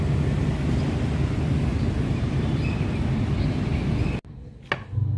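Large coach bus's diesel engine running as the bus moves slowly, a steady low hum. The sound cuts off abruptly about four seconds in, followed by a single sharp click.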